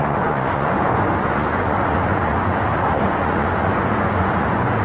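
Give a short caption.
Steady jet engine noise from a four-engine Airbus A380 on approach with its gear down.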